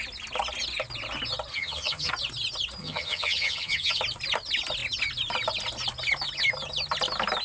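A brood of ducklings and chicks peeping nonstop while feeding, a dense chorus of short falling chirps, with light clicks of bills pecking in the feed basin.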